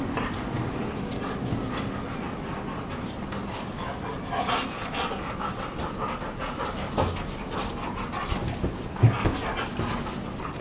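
Two Weimaraners play-fighting: panting and scuffling, with many quick clicks as they move about on a tiled floor.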